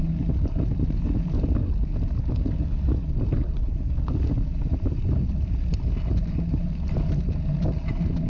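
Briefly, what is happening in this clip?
Wind noise on a bike-mounted camera's microphone over the steady rumble of wide fat-bike tyres rolling on a dirt trail, with scattered small clicks and knocks from bumps.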